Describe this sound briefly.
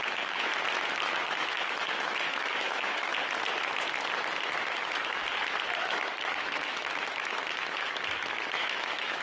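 Audience applauding steadily.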